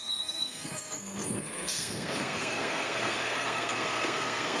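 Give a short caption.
2021 Peterbilt 520 refuse truck with a New Way Sidewinder automated side-loader.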